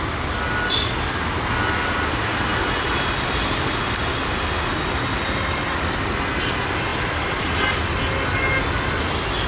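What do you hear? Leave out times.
BR ALCO 6515 (WDM-3A) diesel locomotive approaching with a steady low rumble that grows a little louder.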